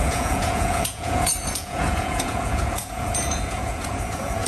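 Hand hammer striking red-hot iron on an anvil in forging: about five separate, irregular blows, the sharpest with a ringing clink about one and a half seconds in. A steady machine hum with a constant tone runs underneath.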